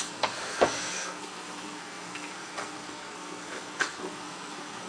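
Close-up eating sounds from crab legs: a few scattered soft clicks and mouth noises as the shell meat is chewed, the clearest about a second in, then small sounds near the end as an iced drink is sipped.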